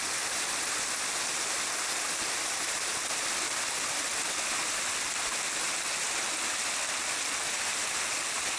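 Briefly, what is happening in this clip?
Creek water running in a thin sheet over bare rock: a steady rushing hiss.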